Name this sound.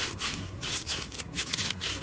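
shoe scraping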